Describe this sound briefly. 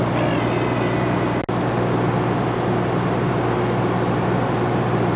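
A steady engine drone runs throughout.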